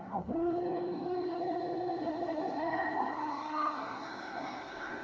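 Water-cooled CNC router spindle starting up. It comes on suddenly with a brief wavering pitch, then its whine climbs steadily for about four seconds and levels off at full speed over a steady hum of several tones.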